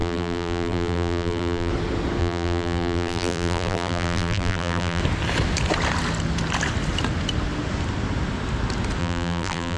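Steady rushing noise of rain and running water with wind, and a faint hum early on; from about two and a half seconds in, scattered sharp taps and clicks.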